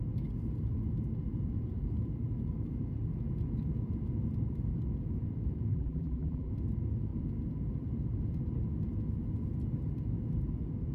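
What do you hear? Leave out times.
Airliner jet engines and rushing air heard from inside the passenger cabin during the climb after takeoff: a steady, low rumble with faint steady tones above it.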